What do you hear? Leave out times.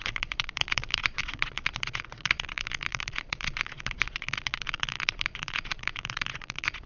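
Steady fast typing on a Zoom65 V2 mechanical keyboard with lubed and filmed Gateron Oil King linear switches, ABS keycaps, a polycarbonate plate and all its stock foam: a dense, continuous run of keystrokes.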